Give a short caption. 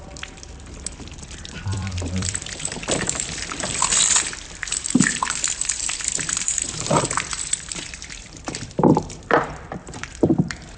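Restored hunting knife slashing repeatedly through a water-filled plastic bottle.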